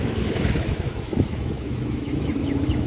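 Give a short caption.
Motorcycle engine running.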